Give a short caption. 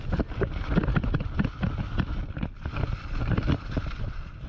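Atomic skis carving down a groomed piste, the edges scraping and hissing over packed snow, mixed with wind rushing over the microphone. The sound rises and falls from turn to turn.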